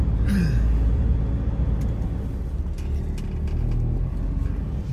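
Steady low engine and road rumble heard from inside a vehicle's cab while driving.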